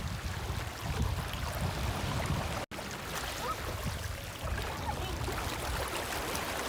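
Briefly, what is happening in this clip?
Sea water washing and lapping, with wind on the microphone.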